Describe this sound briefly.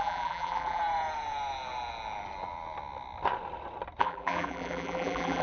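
Small electric motor and gears of a toy police car whining.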